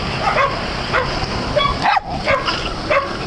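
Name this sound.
dog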